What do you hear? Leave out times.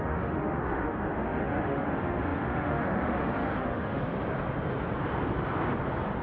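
Jet roar of a Boeing 747-400's four turbofan engines on landing approach, with a faint high whine.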